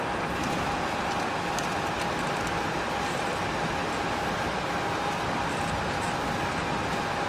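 Steady rumble and hiss heard inside a Boeing 767 as the jet rolls along the ground, with a thin steady whine running through it.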